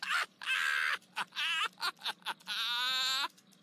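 A person's voice shouting in agitated bursts that the recogniser could not make out as words, ending in a long, wavering drawn-out cry that cuts off suddenly about three and a half seconds in.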